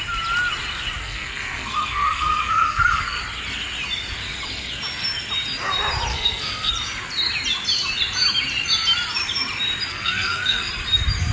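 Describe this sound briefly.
A chorus of many birds calling at once, with overlapping repeated whistled notes, chirps and trills.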